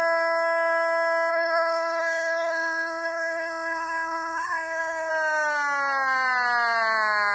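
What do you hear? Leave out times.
A man imitating an air-raid siren with his voice through cupped hands.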